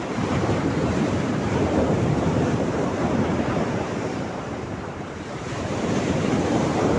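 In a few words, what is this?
sea waves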